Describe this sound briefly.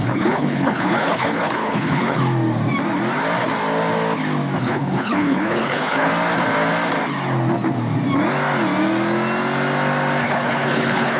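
Supercharged 4.6-litre V8 of a 2003–04 SVT Mustang Cobra doing a burnout. The engine revs up and down.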